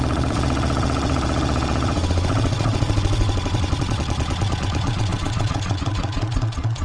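Volvo Penta 2001 single-cylinder marine diesel running, throttled back about two seconds in to a slower idle whose separate firing beats come through unevenly.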